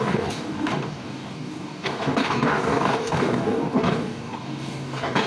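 Mahindra SX90 backhoe loader's diesel engine running under hydraulic load as the backhoe arm swings and lowers the bucket, growing louder about one and a half seconds in. A few sharp knocks of the bucket against concrete and brick rubble.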